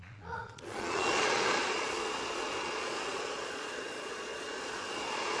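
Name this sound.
hair dryer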